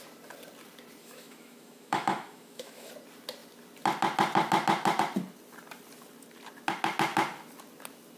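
Spatula knocking rapidly against the rim of a plastic mixing bowl of soap batter, in three bursts: a couple of knocks near the start, a quick run of about a dozen in the middle, then about half a dozen more.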